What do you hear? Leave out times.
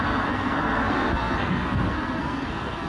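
Outdoor roadside background noise.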